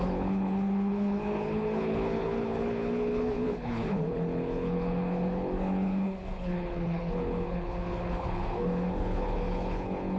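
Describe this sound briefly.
Toyota MR2 race car's four-cylinder engine heard from inside the cockpit, held at high revs under racing load. The pitch climbs and falls quickly several times at gear changes.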